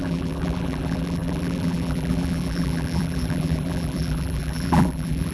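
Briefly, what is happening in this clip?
ET2 electric multiple unit heard from inside the carriage: a steady low running rumble that slowly quietens.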